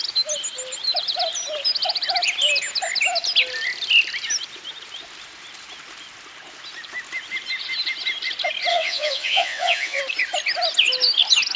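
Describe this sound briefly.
Wild birds singing, with many quick high chirps and trills in three long bouts separated by quieter gaps, and short lower calls mixed in.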